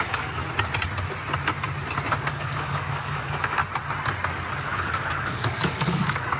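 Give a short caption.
Miniature railway train running along its track, heard from a carriage: a steady low rumble with many short clicks and rattles.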